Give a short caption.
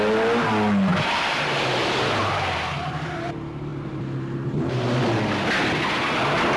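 Car engines revving hard, their pitch climbing and dropping with the throttle, over heavy tyre squeal and skidding.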